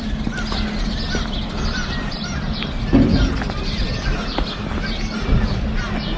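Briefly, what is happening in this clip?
Many seabirds calling over the harbour, a dense chorus of short squawks and cries, over a steady low hum, with a few sharp knocks.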